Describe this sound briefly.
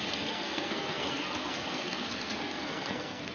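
Model railway trains running on the layout: a steady rumble and rattle of wheels on track.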